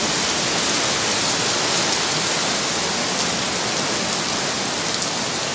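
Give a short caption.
Steady rushing noise of a muddy stream in flood after rain, the churning water running as an even roar with no let-up.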